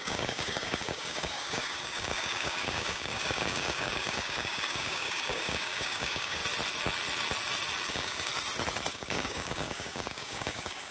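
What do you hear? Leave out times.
MIG welding arc crackling and sputtering steadily as the wire feeds into the weld, a dense run of fine irregular crackles.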